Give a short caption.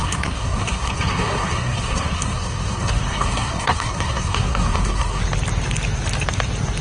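A group of cats eating soft rice from a metal tray: a continual irregular scatter of small chewing and smacking clicks.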